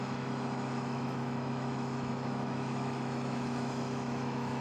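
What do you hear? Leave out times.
Steady machine drone of running equipment, a stack of constant hum tones with noise over them.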